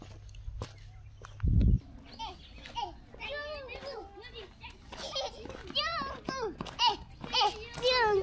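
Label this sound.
children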